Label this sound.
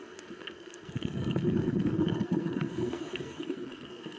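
bubbles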